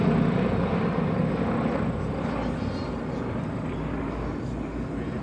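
Formation of five North American SNJ/T-6 Texans passing, the drone of their Pratt & Whitney R-1340 radial engines and propellers steadily fading as they move away.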